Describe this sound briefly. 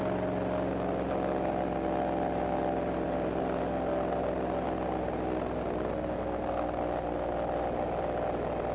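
Airboat engine and propeller running loud and steady underway.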